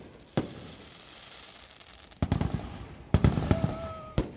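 Firecrackers going off: a single sharp bang early, a quick crackling string of pops about halfway through, then more scattered bangs near the end.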